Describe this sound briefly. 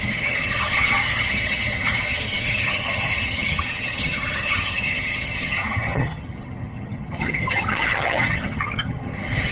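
Kitchen tap running into a saucepan of water in a stainless steel sink.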